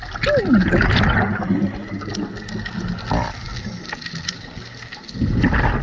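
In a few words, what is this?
scuba regulator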